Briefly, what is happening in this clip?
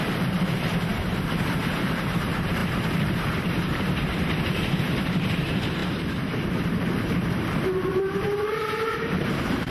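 Steam locomotive working hard, heard from beside it: a steady dense rush of exhaust and running gear.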